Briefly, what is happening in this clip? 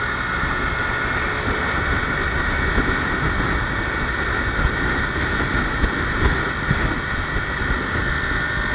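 Kawasaki Ninja 300's parallel-twin engine running with a steady rush of riding wind as the motorcycle cruises in traffic.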